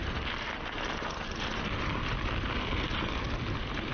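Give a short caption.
Mountain bike rolling over a rough dirt trail: a steady rushing noise from tyres on dirt, with many scattered crackles, clicks and knocks from stones and twigs under the wheels.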